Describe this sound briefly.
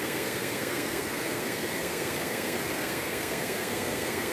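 Rain-swollen river pouring over a small waterfall into a pool: a steady, even rush of water.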